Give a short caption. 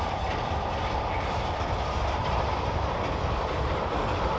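Freight train cars rolling past at steady speed: a continuous low rumble of steel wheels on the rails with light clickety-clack over the joints.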